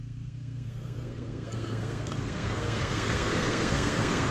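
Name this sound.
surf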